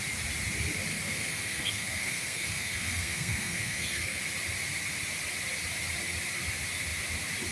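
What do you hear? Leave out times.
Steady rushing hiss of water pouring over a dam's spillway and rocks.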